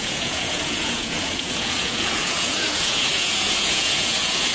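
Steak sizzling on a hot iron sizzle plate. About three seconds in, brown mushroom sauce is poured onto the plate and the sizzle swells into a louder steady hiss as the sauce boils into steam.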